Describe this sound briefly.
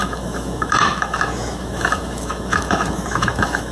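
A Victorinox Swiss Army knife's stainless-steel can-opener blade being levered around the rim of a steel can lid, cutting it open.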